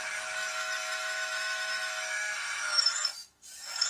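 Hydraulic pump of a Kabolite K966 RC wheel loader giving a steady whine as it drives the lift arm up. It cuts off about three seconds in and starts again briefly near the end.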